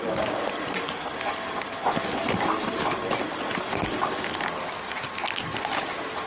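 Irregular light taps, clicks and scuffles of Chinese crested puppies moving about on the floor, a few a second, with two sharper clicks near the middle.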